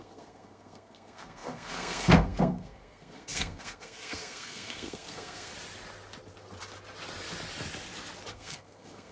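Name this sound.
spray bottle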